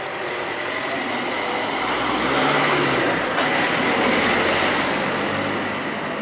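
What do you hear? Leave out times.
A vehicle passing close by.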